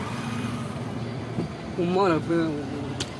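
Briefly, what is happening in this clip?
Low steady hum of a motor vehicle running.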